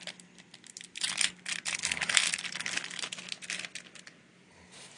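Clear plastic packaging crinkling and crackling as it is handled, in irregular bursts that die away about four seconds in.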